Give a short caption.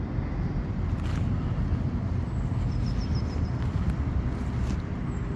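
Outdoor ambience: a steady low background rumble.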